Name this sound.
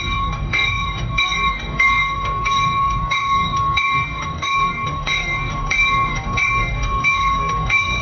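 train bell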